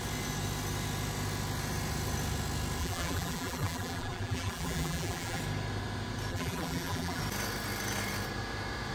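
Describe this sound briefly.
Electric buffing machine running steadily as a motorcycle silencer pipe is held against its spinning cloth wheel for polishing: a constant motor hum with a steady rushing noise over it.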